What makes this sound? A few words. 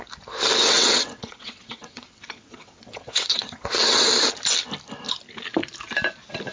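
noodle slurping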